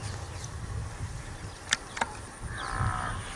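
Herd of wild Asian elephants with calves, giving low rumbling calls and a short higher-pitched call about two and a half seconds in. Two sharp clicks sound about one and a half seconds in.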